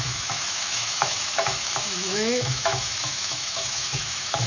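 Onion, bell pepper and pineapple pieces sizzling in hot oil in a stainless steel pan, with irregular scrapes and knocks of a stirring utensil against the pan.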